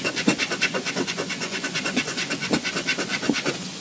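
Pencil-top eraser scrubbing quickly back and forth on paper in a steady run of even strokes that stops just before the end. It is working at a heavily pressed pencil line, which is very difficult to rub out.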